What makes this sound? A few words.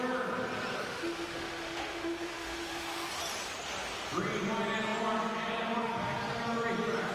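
PA announcer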